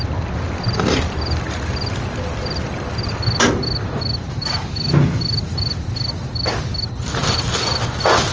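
Crickets chirping steadily, about three chirps a second. Over them come a few clicks and knocks, the sharpest a little over a third of the way in, as a metal door is unlatched and opened.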